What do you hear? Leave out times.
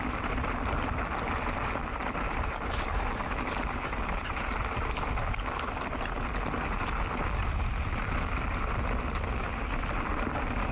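Mountain bike rolling down a dirt and gravel trail: steady wind rumble on the microphone over tyres crunching on loose stones, with scattered clicks and rattles from the bike.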